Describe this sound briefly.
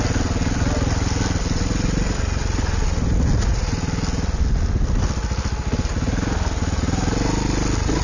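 Trials motorcycle engine running on a rocky forest track.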